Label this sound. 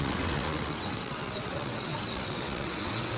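train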